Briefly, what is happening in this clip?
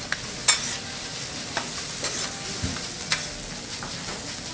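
Fried rice and egg sizzling on a steel teppanyaki griddle, with metal spatulas clacking and scraping on the plate at irregular intervals as they chop and toss the rice.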